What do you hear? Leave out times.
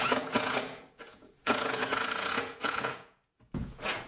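Cordless drill driving 2.5-inch wood screws through a plywood tabletop into the board below, in several short bursts of motor whine.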